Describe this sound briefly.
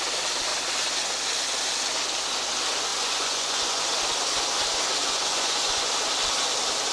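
Steady rush of wind and water noise aboard an Atlantic 85 rigid inflatable lifeboat running at speed, with spray and wind buffeting the onboard camera.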